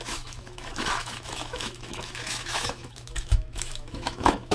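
Foil wrappers of Bowman Chrome baseball card packs crinkling in irregular crackles as the packs are handled and pulled from the hobby box.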